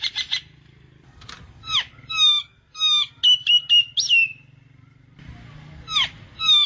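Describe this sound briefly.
Common myna calling.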